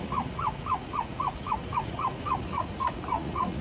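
Puppy whimpering: a steady run of short whines, about four a second, each rising and then falling in pitch.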